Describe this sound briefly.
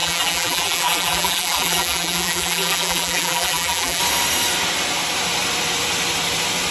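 Homemade band sawmill running, its band blade sawing through a teak log with a steady whining hiss.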